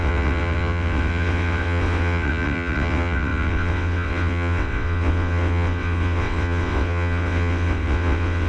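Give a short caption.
Small go-kart engine running hard at racing speed, heard from onboard the kart with another kart close ahead.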